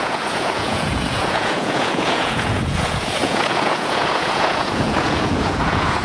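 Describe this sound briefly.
Wind rushing over the microphone mixed with the hiss and scrape of skis on packed snow, a steady rushing noise that swells and eases as the skier turns.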